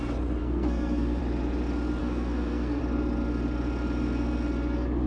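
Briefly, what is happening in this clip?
Kubota B2601 compact tractor's three-cylinder diesel engine running steadily, a low, even drone that starts abruptly.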